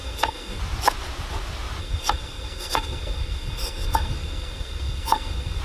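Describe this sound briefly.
Cleaver slicing and chopping fresh ginger root on a wooden chopping board.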